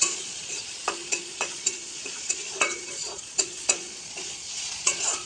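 Metal spatula stirring and scraping in a metal wok, clinking against the pan every half second or so, while paneer, onion and spices sizzle in hot oil with a steady hiss.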